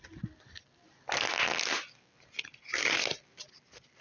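Tarot cards shuffled by hand: two brisk rustling bursts, one just over a second in and a shorter one about three seconds in, with light clicks of cards being handled between them.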